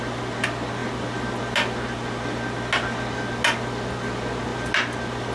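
Metal serving spoon clinking against a glass baking dish while gravy is spooned over a pot roast: five sharp taps, roughly a second apart.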